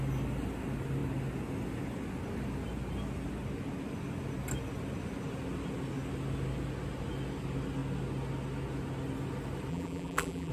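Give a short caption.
Kawasaki M8 electric commuter train standing at the platform, its onboard equipment humming steadily.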